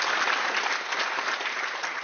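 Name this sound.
applause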